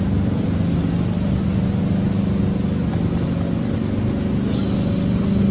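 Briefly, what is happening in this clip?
Steady low rumble of a running motor, with an even hum and no breaks.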